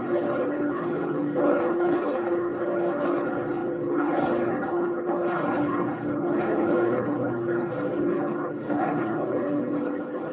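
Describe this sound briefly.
Full peal of cast-steel church bells swinging.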